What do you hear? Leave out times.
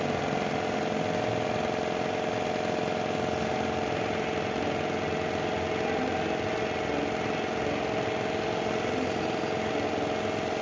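A steady motor hum at an even level.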